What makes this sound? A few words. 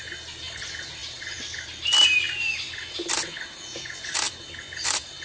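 broadbill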